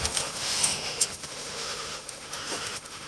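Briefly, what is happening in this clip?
A dog panting, with footsteps crunching on gravelly ground and a scatter of sharp clicks and scrapes.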